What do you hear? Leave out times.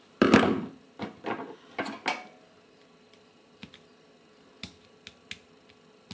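Hand tools worked against a small copper stripboard.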